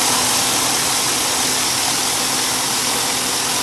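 Ryobi 1500 PSI battery-powered pressure washer with its turbo nozzle on the regular, non-boost setting, spraying concrete: a steady hiss of the water jet striking the surface, with a faint low hum beneath.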